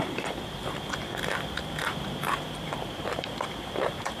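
Close-miked chewing of crisp fried piyaju fritters and green chillies: irregular crunches and wet mouth clicks, busiest about one and a half seconds in and again near the end.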